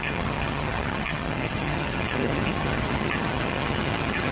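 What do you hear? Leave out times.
Steady road traffic noise from passing cars.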